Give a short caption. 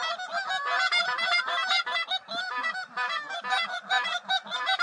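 A large flock of geese honking overhead, many birds calling over one another in long stretches broken by brief pauses.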